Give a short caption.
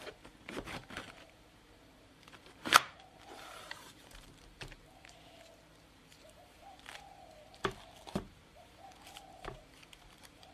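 Knife cutting through a head of green cabbage on a wooden cutting board.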